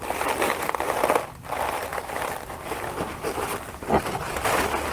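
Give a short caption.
A knife scraping and cutting at a papery wasp nest where it is stuck to wooden ceiling boards, with continual crackling and rustling of the nest's paper as it is worked loose. The strokes come in uneven runs; the nest is firmly attached and comes away only slowly.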